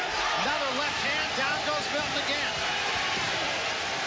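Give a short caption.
Arena crowd shouting and cheering at a knockdown, many voices overlapping.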